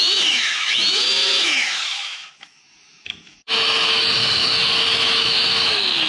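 Makita angle grinder with freshly replaced gears and a newly greased gear head, test-run: two short blips that spin up and wind down, then a longer run at a steady whine that winds down near the end. It runs smoothly.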